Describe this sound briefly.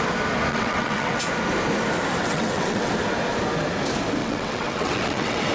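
Container freight wagons rolling past on a curve.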